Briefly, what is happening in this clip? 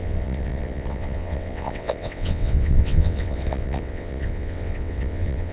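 Bicycle riding on asphalt.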